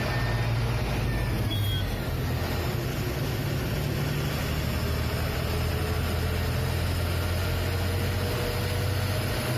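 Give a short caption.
Ashok Leyland truck's diesel engine droning steadily with road noise, heard from inside the cab while cruising.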